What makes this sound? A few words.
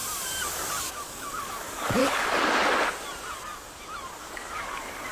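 ocean waves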